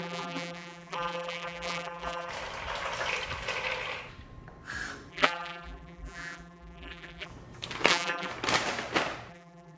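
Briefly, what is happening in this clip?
Kitchen sink faucet running in short spells.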